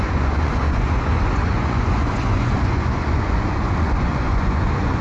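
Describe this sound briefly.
Steady highway traffic noise over a deep low rumble, with no distinct events.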